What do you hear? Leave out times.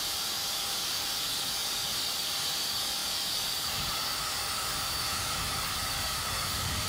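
CNC milling machine spindle with an end mill running at high speed: a loud, steady high-pitched whine over a hiss.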